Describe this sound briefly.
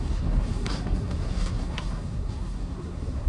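Low, steady rumble of a car's engine and tyres heard from inside the cabin as it is driven slowly, with a few scattered faint clicks.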